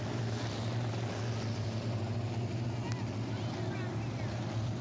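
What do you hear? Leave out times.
A field of dirt-track street stock race cars running together at low speed, a steady deep engine drone with no hard revving, while the cars sit or crawl under caution waiting for the green flag.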